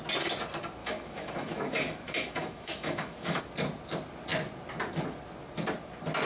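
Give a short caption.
Irregular metallic clicks, clinks and knocks of a thermal copier's reflector and lamp assembly being handled and seated back into the machine's metal frame, its locking pins going into the frame rails.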